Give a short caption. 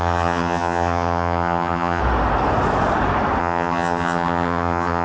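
Road traffic: cars driving past on the road, a steady rush of tyre and engine noise.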